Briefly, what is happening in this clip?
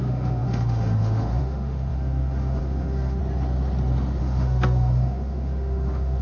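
Mustang MTL25 compact track loader running as it drives on its tracks and works its loader arms; the engine note shifts a few times with load.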